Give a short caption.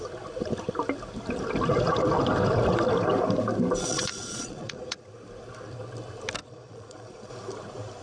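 A scuba regulator heard underwater.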